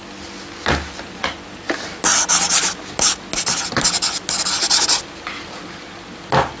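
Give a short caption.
Hands handling an iPad and its clear plastic case on a wooden desk.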